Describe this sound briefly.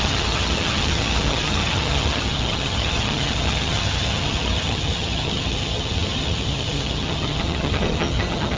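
Shelled corn pouring from a grain trailer's hopper gate onto a steel grate over a receiving pit: a steady rushing hiss over a low rumble.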